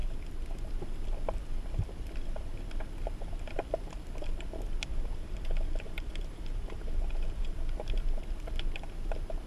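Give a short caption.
Underwater ambience over a shallow reef: many irregular sharp crackling clicks over a steady low rumble.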